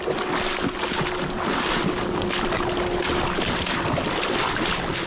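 Splashing and sloshing in shallow river water: many short, irregular splashes over a steady rushing noise.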